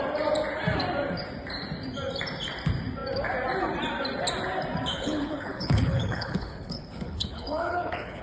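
Live basketball game sound in a large, echoing gym: a ball bouncing on the hardwood floor and sneakers squeaking, under indistinct shouts from players and spectators. A loud thud comes about five and a half seconds in.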